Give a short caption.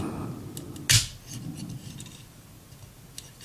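Plastic toy X-wing's folding S-foil wings handled and moved.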